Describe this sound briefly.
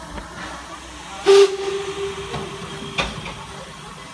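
Harz narrow-gauge class 99.23 steam locomotive standing with its train, steam hissing.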